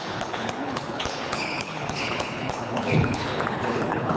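Table tennis ball clicking sharply and irregularly against bats and table during a rally, with clicks from games on neighbouring tables in a large hall.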